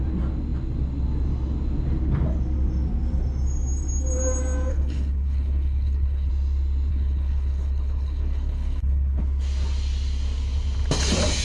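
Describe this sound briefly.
Inside a local train car: the train's steady deep rumble and running noise as it pulls into the station.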